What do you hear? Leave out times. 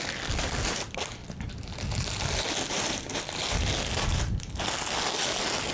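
Clear plastic packaging bag crinkling and rustling as it is handled and opened.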